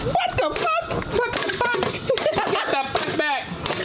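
Several excited men's voices, exclaiming and laughing over one another, with a few short sharp clicks among them.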